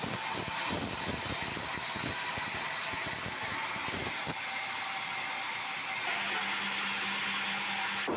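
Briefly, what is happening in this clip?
Band sawmill cutting a red meranti log as the log carriage runs along its rails: a steady, dense sawing noise with scattered knocks and rattles.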